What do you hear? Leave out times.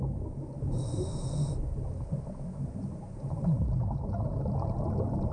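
Scuba diver breathing through a regulator underwater.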